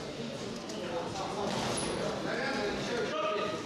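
Men's voices calling out over an amateur boxing bout, with one sharp slap of a gloved punch landing a little under two seconds in.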